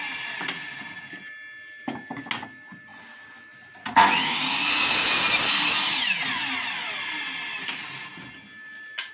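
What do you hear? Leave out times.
Miter saw making three cuts through wooden stretcher-frame strips: each time the motor starts with a sudden burst, the blade runs through the wood.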